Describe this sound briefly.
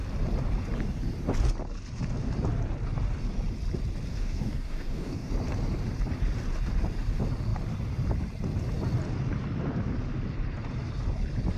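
Mountain bike running fast down a dirt trail, heard through a GoPro Hero5 Black's microphone: steady wind rush on the mic over tyre noise on the dirt, with frequent knocks and rattles from the bike over bumps.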